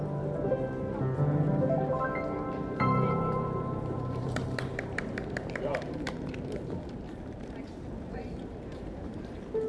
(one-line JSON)
{"title": "Antwerpen, Belgique - The Meir street ambiance, piano player", "date": "2018-08-04 13:00:00", "description": "Into the commercial street called Meir, on a colorful saturday afternoon, people walking quietly. A piano player, called Toby Jacobs. He's speaking to people while playing !", "latitude": "51.22", "longitude": "4.41", "altitude": "10", "timezone": "GMT+1"}